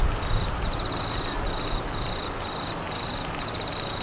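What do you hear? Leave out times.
Steady monsoon rain falling on trees and grass.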